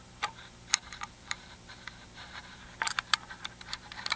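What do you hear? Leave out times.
Lock pick and tension wrench working the spooled magnetic pins of a Miwa EC cylinder lock.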